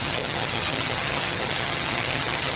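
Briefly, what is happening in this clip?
Heavy tropical-storm rain pouring steadily on the resort grounds, a dense even hiss.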